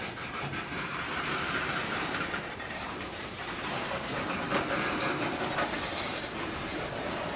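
Freight train of covered hopper cars rolling past, steel wheels rumbling on the rails and clacking over rail joints, with a sharper clack about four and a half seconds in.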